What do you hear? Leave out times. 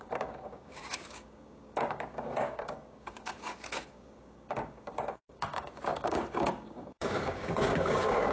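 Eggs and clear plastic fridge containers being handled: irregular light clicks and taps as eggs are set into a plastic egg holder and the bins are put in place.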